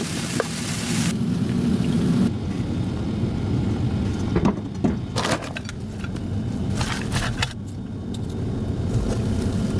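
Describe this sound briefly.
Kitchen cooking sounds: a knife slicing vegetables on a cutting board in quick knocks.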